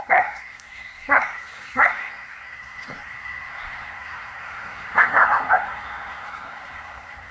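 Springer spaniel puppies barking in play: three sharp yaps about a second apart, then a quick run of yaps around five and a half seconds in.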